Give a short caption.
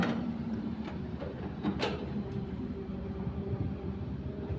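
Kobelco hydraulic excavator's diesel engine running steadily while it digs.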